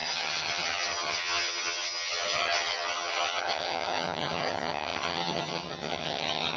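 Steady rushing jet noise from the engines of a large radio-controlled model four-engine jet transport as it flies low past.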